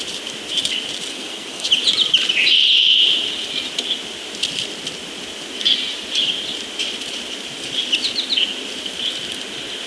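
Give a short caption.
Red-winged blackbird calling.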